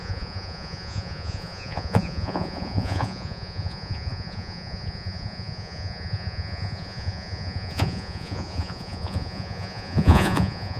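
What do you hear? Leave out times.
Insects chirping steadily in an even high tone while a cast net is hauled back in hand over hand, with a few short splashes and knocks.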